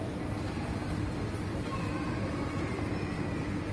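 Steady low mechanical hum and rumble with a constant drone, unchanging in level, and faint distant voices about two seconds in.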